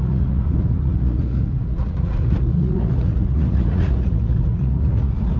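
Ford FG Falcon heard from inside the cabin while it slides on a wet skid pan: a steady, loud low engine and road rumble, with the engine note rising briefly about two and a half seconds in.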